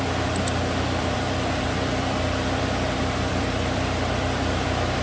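Steady low mechanical hum with no change in pitch or level, and two faint short clicks about half a second in.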